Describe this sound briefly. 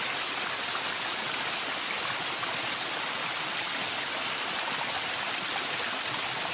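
Shakuransky waterfall pouring into its pool: a steady, even rush of falling water.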